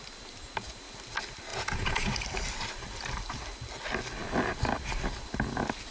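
Underwater handling noise as a speared peacock bass is held against a speargun: scattered sharp clicks and knocks over a faint steady hiss. The two loudest clicks come about a second and a half and two seconds in.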